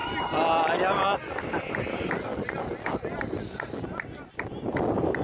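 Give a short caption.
Voices calling and shouting along the sideline of a football pitch.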